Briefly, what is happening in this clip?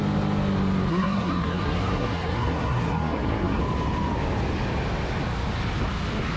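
Outboard motor of a fishing boat running under way.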